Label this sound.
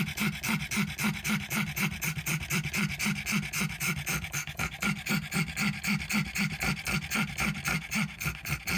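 dog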